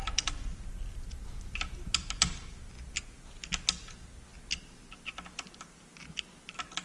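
Irregular sharp small metal clicks and ticks of a hex driver working the cap screws of a scope's rings, snugging them down with a little more torque. The clicks come several a second at first and thin out in the second half.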